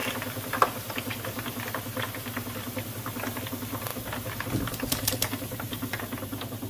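Hot oil in a deep fryer crackling and popping, irregularly and several times a second, under a wire basket of freshly fried chicken wings, with a steady low hum underneath. A few sharper clicks come about four and a half seconds in.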